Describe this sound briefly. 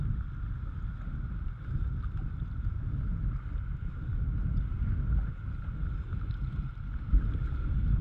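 Kayak paddled down a riffly river: a steady rush of moving water and wind buffeting on a deck-mounted camera's microphone, with paddle strokes splashing.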